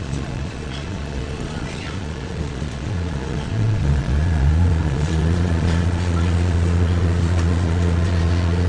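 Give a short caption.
Diesel railcar running along the line, heard from inside the carriage.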